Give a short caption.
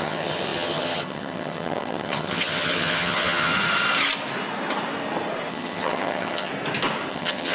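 Cordless power screwdriver whirring in short runs as fasteners are driven.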